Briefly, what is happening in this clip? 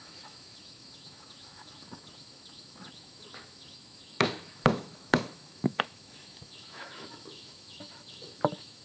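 A mallet tapping wooden boards down into wet concrete: sharp knocks in short groups, over a steady high insect chorus.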